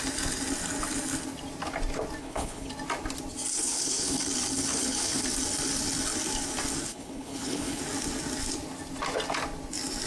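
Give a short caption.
Loop trimming tool scraping leather-hard clay from the base of a cup turning on a pottery wheel.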